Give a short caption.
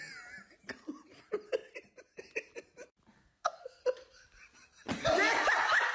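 People laughing in several bursts with short pauses between them.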